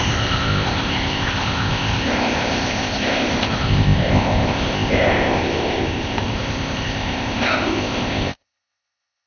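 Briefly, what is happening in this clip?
Construction-site noise: a steady din of machinery with a few scattered clanks and distant voices.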